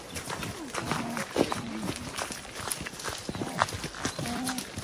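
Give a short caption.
Footsteps of several hikers walking on a damp dirt trail strewn with fallen leaves, an irregular patter of steps.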